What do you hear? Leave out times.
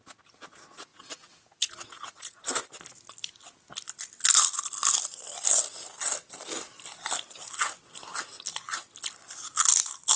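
Close-miked eating sounds.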